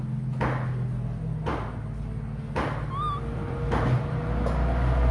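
Baby monkey giving a single short, wavering squeak about halfway through, among a few soft clicks about a second apart, over a steady low hum.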